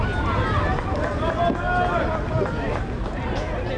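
Several voices shouting and chattering over each other on a football sideline, with no single clear speaker.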